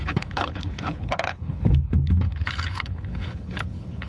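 .44 Magnum cartridges being thumbed one by one through the loading gate of a Marlin Dark lever-action rifle into its tube magazine: a run of quick metallic clicks and scrapes over a steady low rumble.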